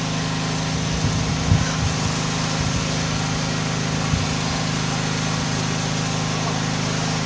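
An engine running steadily with an even hum, with a couple of faint knocks about one and a half and four seconds in.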